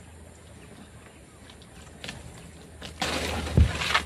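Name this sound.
rustling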